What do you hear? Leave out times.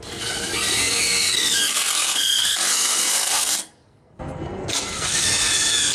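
DeWalt cordless drill running in several short bursts as its bit works into a square steel fence rail. Its whine rises and falls in pitch within each burst.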